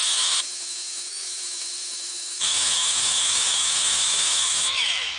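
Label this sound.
angle grinder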